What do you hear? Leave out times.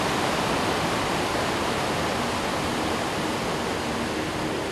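Rushing whitewater.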